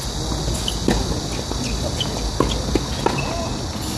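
Tennis balls struck by rackets and bouncing on a hard court during a doubles rally: a few sharp pops, the loudest about a second in and another just after three seconds.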